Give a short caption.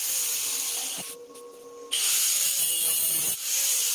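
Electric angle grinder with a thin cut-off disc cutting through steel pipe held in a vise: a loud, steady grinding whine.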